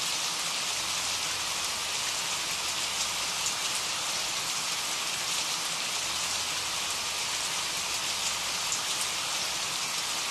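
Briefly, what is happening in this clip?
Steady rain: an even hiss with scattered small drop ticks.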